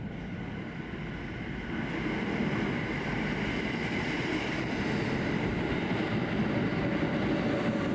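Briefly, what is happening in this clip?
New York City subway train pulling into a station.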